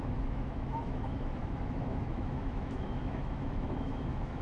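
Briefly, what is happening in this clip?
JR West 223 series 2000 electric multiple unit running at speed, heard from inside the passenger car: a steady rumble of wheels on rail with scattered clacks and knocks.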